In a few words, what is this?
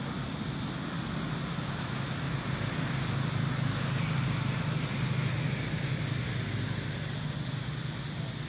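background rumble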